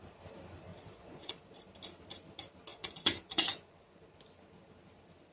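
A run of small clicks and taps from handling the switch's metal case and circuit board. They fall between about one and three and a half seconds in, and the loudest group comes just past the middle.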